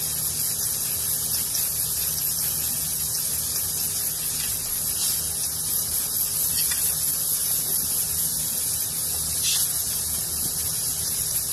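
Handheld cryo pen (CryoIQ PRO with a D3 tip) hissing steadily as its cryogen jet freezes a cutaneous papilloma on the dog's skin, over a low hum.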